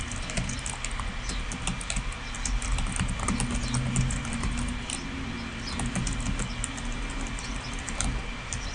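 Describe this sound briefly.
Computer keyboard typing as a password is entered.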